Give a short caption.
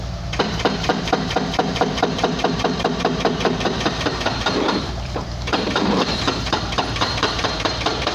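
An excavator's hydraulic breaker hammering a concrete bridge railing in rapid, evenly repeated blows, over the excavator's steady engine.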